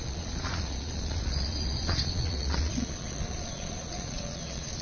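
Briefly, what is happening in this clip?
Steady high-pitched drone of insects, with a few bird calls over it.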